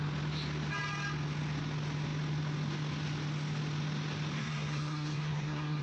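Street traffic: a steady low engine hum under a wash of road noise, with a brief vehicle horn toot about half a second in.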